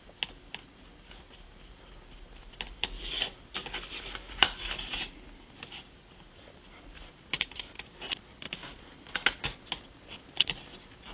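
Sponge dabbing paint onto a laser-cut brick wall panel on a cutting mat: irregular light taps and clicks, with a few brief scuffs of the sponge rubbing the surface.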